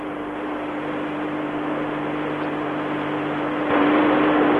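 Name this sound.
broadcast background noise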